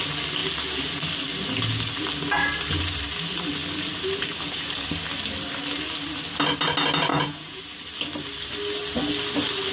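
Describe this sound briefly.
Chopped onions sizzling in hot oil in an aluminium kadai.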